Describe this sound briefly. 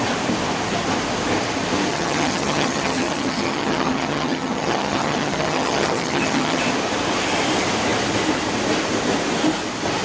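A heritage passenger train running on the rails, heard from an open carriage window: a steady rolling rumble of wheels on track, with scattered clicks.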